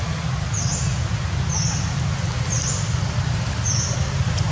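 Outdoor ambience with a steady low rumble and a short, high-pitched chirp repeating about once a second, four times.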